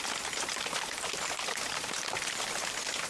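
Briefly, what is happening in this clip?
Rain falling: single drops landing in a dense, irregular patter of small ticks.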